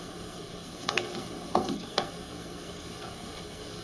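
Three light taps and clicks of a pH meter's probe and plastic bottles being handled as the electrode is set into a small bottle of calibration solution, over low room hiss.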